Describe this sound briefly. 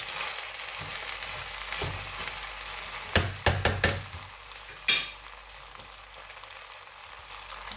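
Fried rice sizzling in a stainless steel pot as it is stirred with a wooden spoon.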